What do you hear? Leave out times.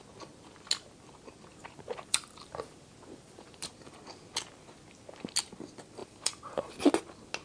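Close-up mouth sounds of chewing crunchy pork sisig (chopped pig ear and jowl) with rice: irregular sharp crunches and wet chewing.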